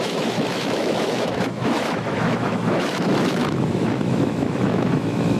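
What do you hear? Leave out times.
Yamaha Y135LC moped's 135 cc single-cylinder four-stroke engine running hard at high speed, with heavy wind buffeting the microphone.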